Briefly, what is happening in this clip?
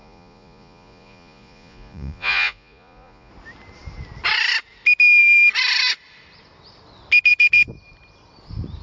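Harsh blue-and-gold macaw screeches, about six short ones spread through, alternating with loud, steady, high whistle blasts.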